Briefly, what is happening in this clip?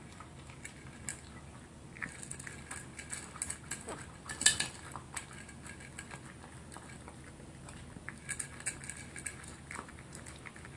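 Poodle eating from a bowl.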